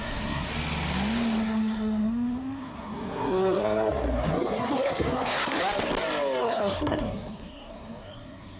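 Lamborghini Aventador's 6.5-litre V12 through a Capristo exhaust, revving as the car drives past: the engine note climbs, then sweeps up and down through several revs with sharp crackles at its loudest, and drops away after about seven seconds as the car pulls off.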